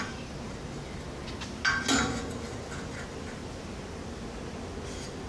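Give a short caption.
Sparse clinks and knocks of square steel tubing and small tools handled on a steel workbench.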